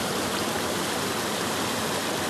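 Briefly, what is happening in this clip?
The Little Luckiamute River's water flowing in a steady rush.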